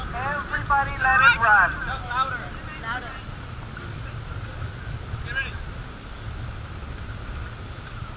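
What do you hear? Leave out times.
Steady low rumble of wind and water on the microphone of a moving dragon boat.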